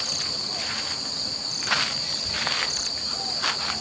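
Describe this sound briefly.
Steady high-pitched chirring of insects, with scattered soft footsteps on soil and grass.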